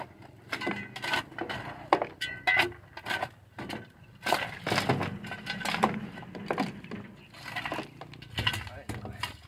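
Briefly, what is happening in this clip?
Irregular clicks, knocks and clinks as PVC drain pipe and fittings are handled and worked among loose stones, with low voices in the background.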